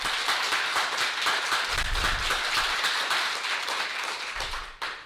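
Audience applauding with dense clapping, which cuts off abruptly near the end.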